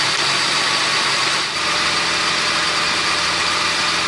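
Honda Pilot's 3.5-litre V6 engine idling steadily.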